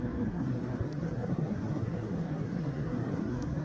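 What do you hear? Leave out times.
Boeing 737-700's CFM56-7B turbofan engines at takeoff thrust, heard from inside the cabin over the wing: a loud, steady roar with a steady hum under it through the takeoff roll and lift-off.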